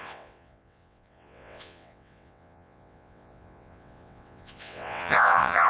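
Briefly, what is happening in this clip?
A corgi yipping and howling at a hair dryer that is switched on and off in bursts, each burst a steady rushing hiss. The dog's calls rise in pitch.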